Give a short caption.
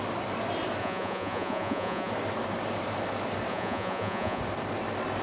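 A steady rumble with a low hum under an even hiss, unbroken.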